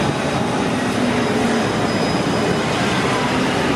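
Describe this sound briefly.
Alstom Citadis 402 electric tram running past close by: a steady rolling rail noise with faint high steady tones over it.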